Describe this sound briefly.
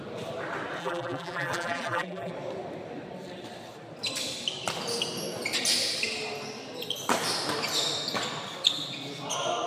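Badminton doubles rally: rackets striking the shuttlecock and players' shoes hitting the court in short sharp knocks, over a constant hubbub of spectators' voices in a large hall.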